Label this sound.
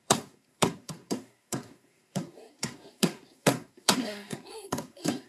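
hand slapping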